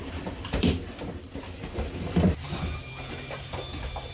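Two clunks, about a second and a half apart, as a houseboat's helm gear (spoked steering wheel and outboard remote-control lever) is handled. A faint steady low hum follows.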